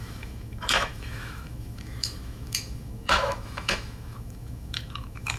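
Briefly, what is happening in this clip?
Sharp plastic clicks and mouth sounds as a SOMA oral appliance (a dental splint) is pushed onto the teeth and snapped into place: about seven clicks at irregular intervals.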